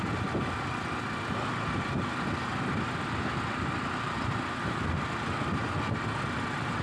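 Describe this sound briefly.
Steady engine and road noise from a moving vehicle at speed, with irregular low thumps throughout.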